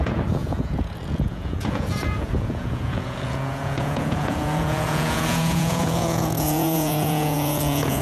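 Fireworks going off with sharp bangs and crackles. Partway through, a car engine starts running close by, and its pitch rises briefly and then settles, as if revving or pulling away.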